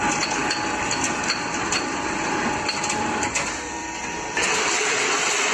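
C-purlin cold roll forming machine running, galvanised steel strip passing through its forming rollers and chain drive: a loud, dense mechanical clatter full of sharp clicks over a faint steady tone. About three-quarters of the way through, the noise turns louder and hissier.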